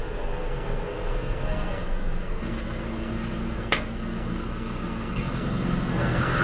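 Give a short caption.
John Deere 5085M tractor's four-cylinder diesel engine running steadily, heard from inside the cab as the tractor drives, its note and loudness shifting a few times.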